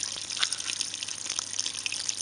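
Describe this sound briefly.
Small vivarium waterfall: a thin stream of water falling and splashing into a shallow pool, a steady trickle.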